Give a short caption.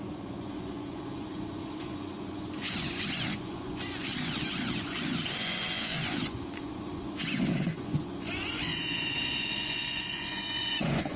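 Makita TD002G 40V XGT brushless impact driver driving screws into a wooden board.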